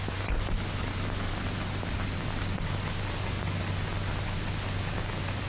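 Surface noise of an old film soundtrack: a steady hiss and low hum with a few scattered, irregular clicks and pops.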